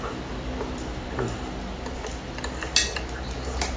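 Wooden spatula stirring and tossing egg noodles and vegetables in a metal pot: soft scraping with scattered knocks against the pot. The sharpest knock comes about two and a half seconds in, with another a second later.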